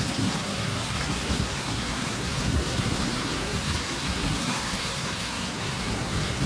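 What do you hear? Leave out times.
Steady rain falling, with low rumbles of thunder coming and going.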